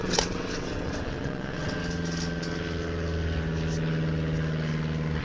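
A steady mechanical hum: a low droning tone that holds its pitch, with a sharp click about half a second in. It cuts off suddenly shortly before the end.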